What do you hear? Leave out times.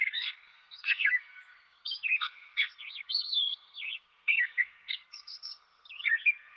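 A chorus of songbirds chirping and singing continuously in quick, overlapping calls and trills.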